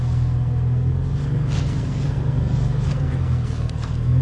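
Four-wheel-drive SUV engine running at low revs, with a low, fairly steady note, as it crawls up a rocky climb.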